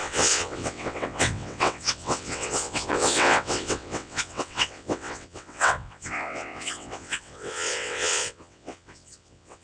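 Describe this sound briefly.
A person biting and chewing crunchy food up close, with irregular crisp crunches.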